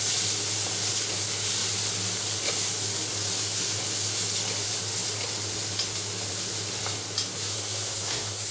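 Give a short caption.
Chopped onions sizzling as they fry in hot oil in an aluminium kadhai, stirred with a wooden spatula that knocks against the pan now and then.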